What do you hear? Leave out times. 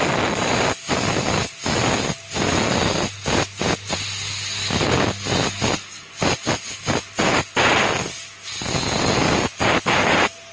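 HITECO 6 kW, 18000 RPM spindle of a CNC router cutting patterns through a white-laminated board: a loud, even hissing cutting noise with a faint steady high whine.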